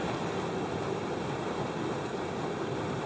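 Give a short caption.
River water pouring over a low weir, a steady rushing of falling and churning water.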